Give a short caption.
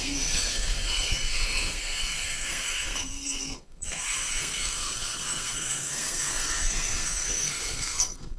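Electric drive motors and gearboxes of radio-controlled scale trial trucks whining as they crawl, rising and falling in pitch with the throttle, with several brief gaps.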